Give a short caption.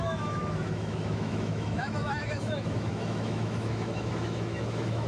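Steady engine drone of a vehicle travelling at highway speed.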